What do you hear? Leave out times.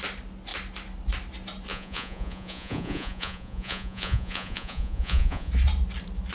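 Airedale terrier's wiry coat being hand-stripped.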